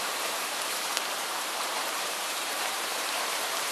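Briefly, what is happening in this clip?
Steady rain: an even hiss with a scatter of small drop ticks throughout.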